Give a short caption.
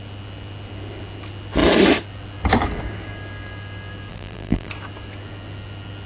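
Parts of a disassembled Makita hammer drill, plastic housings, armature and cord, handled on a workbench: scattered clicks, knocks and short rattles.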